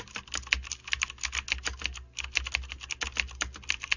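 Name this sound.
keyboard typing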